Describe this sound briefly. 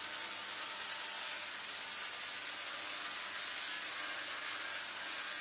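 Ultrasonic cleaner running with an iron block in its bath of heated cleaning solution: a steady high-pitched hiss of cavitation with a faint low hum underneath.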